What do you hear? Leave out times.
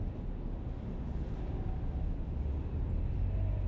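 City traffic heard from a bicycle riding on wet pavement: a steady rush of wind on the microphone mixed with tyre hiss and passing cars.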